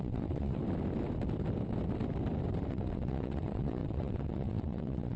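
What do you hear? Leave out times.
Steady wind and road noise at highway speed on a Suzuki Burgman 650 maxi-scooter, the wind buffeting the microphone in a dense low rumble that holds even throughout.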